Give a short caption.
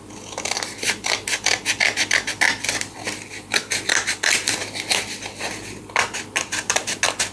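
Metal scissors cutting through folded craft paper.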